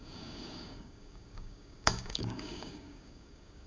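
One sharp metallic click about two seconds in, then a second of light scraping and handling, as pliers and a small screwdriver pry at the metal casing of a small rotary potentiometer to open it.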